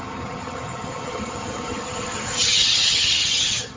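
Butterfly stovetop pressure cooker letting off a burst of steam under pressure: a loud hiss lasting just over a second, starting a little past halfway and cutting off abruptly.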